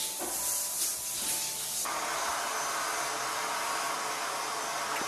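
Shower spray hissing on wet hair, cut off abruptly about one and a half seconds in by a hand-held hair dryer blowing steadily.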